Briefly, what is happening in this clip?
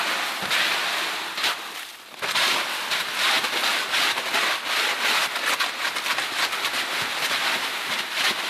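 A stick scraping and swatting snow off a tarp roof.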